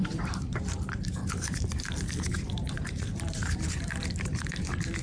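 A toothbrush working over a small dog's teeth, with faint, rapid, irregular clicks and scrapes.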